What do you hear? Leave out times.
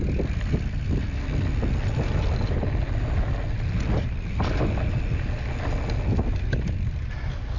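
Wind buffeting the microphone of a camera riding along on a cross-country mountain bike, over a steady low rumble from the ride, with scattered clicks and knocks from the bike.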